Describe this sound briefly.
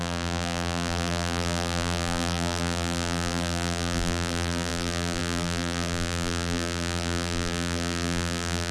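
Steady rush of Lumsdale Falls, a waterfall on Bentley Brook.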